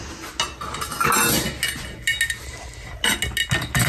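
Metal pizza pan clinking and knocking as it is handled on a kitchen counter: a few scattered sharp clinks, with a quick cluster of them near the end.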